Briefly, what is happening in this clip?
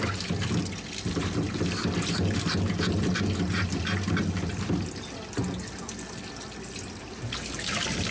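Tap water running in a thin stream and splashing into a bucket in a stainless steel sink as a cat is rinsed under it, washing the surgical site.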